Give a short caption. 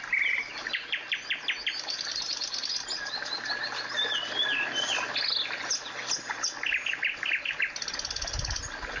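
Several songbirds singing in woodland: many short high chirps and rapid trills, one phrase after another, over a steady background hiss.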